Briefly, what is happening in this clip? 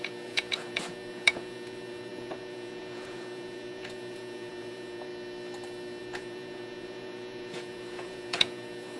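Steady electrical hum, a low buzz with a clear fixed pitch that holds unchanged throughout.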